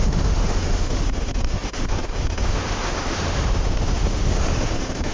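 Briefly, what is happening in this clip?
Go-kart engine running hard at racing speed, heard from the kart itself, with heavy rumble and wind buffeting on the microphone.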